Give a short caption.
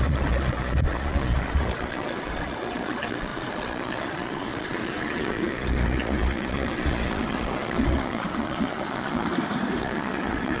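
Small shallow creek running steadily over rocks and gravel, with a few low thumps.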